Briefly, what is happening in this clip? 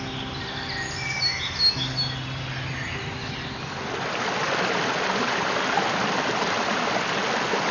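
Woodland birds singing and chirping.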